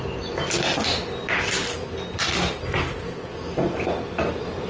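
Chef's knife cutting and scraping green pepper on a plastic cutting board: a few sharp strokes, the loudest in the first three seconds. About four seconds in, shorter clicks as the cut pieces are dropped into a plastic food-chopper bowl.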